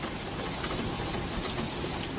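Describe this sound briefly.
Heavy rain pouring steadily during a thunderstorm.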